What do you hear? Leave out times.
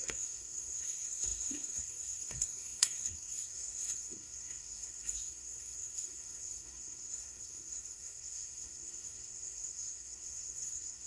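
Insects chirring in a steady high-pitched drone.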